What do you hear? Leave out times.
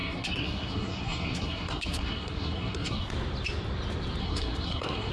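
Tennis ball being hit with rackets and bouncing on the court in a rally.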